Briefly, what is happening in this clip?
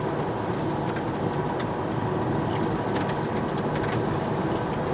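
Car driving slowly over a rough dirt and gravel road, heard from inside the cabin: steady engine and tyre noise with scattered sharp clicks and knocks. Birds call outside.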